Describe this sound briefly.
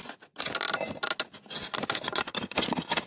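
Handling noise of tools and metal parts.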